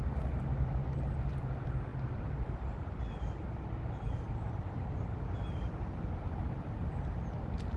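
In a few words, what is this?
engine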